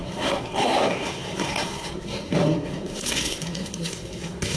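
Cardboard kit box and its paper contents being handled: rustling, a light click, then a sharp knock about two and a half seconds in.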